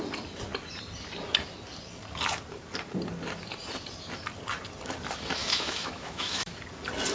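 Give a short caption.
Close-mic'd chewing and crunching of fried gourami fish, a run of irregular sharp crunches and clicks.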